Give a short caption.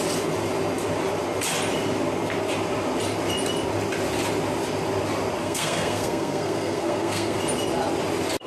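Steady mechanical hum of bakery machinery.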